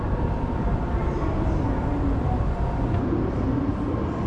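Busy Shinkansen station ambience: a steady low rumble of trains and station machinery, with indistinct voices mixed in.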